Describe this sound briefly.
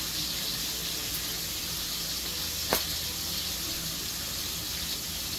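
Steak sizzling steadily in a cast-iron skillet, with three sharp clicks spread through it.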